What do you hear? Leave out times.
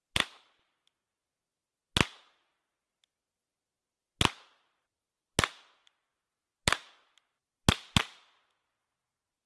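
CIP22 long-barrel .22 LR pistol (Calibre Innovations, on a Glock Gen 3 frame with a 12-inch barrel) firing CCI Mini-Mag rounds.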